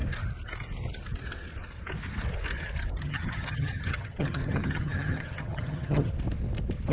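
Mountain bike rattling and clattering over a rocky dirt trail, with irregular knocks and clicks from the frame and parts as the wheels hit stones. Wind rumbles on the handlebar camera's microphone.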